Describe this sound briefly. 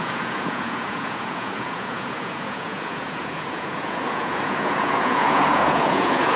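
Cicadas shrilling steadily under a constant hiss of outdoor noise.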